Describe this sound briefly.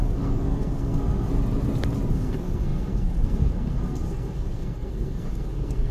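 SUV driving off-road.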